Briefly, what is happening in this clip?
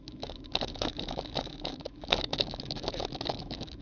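Road bike rolling over rough pavement, heard through a bike-mounted camera.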